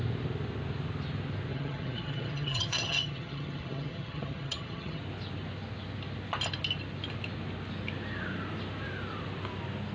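Steel wrenches clinking as they are handled: a pipe wrench knocking against an adjustable wrench that grips a galvanized pipe fitting. There are two short bursts of metal clinks, about two and a half and six seconds in, and a single clink between them, over a steady low hum.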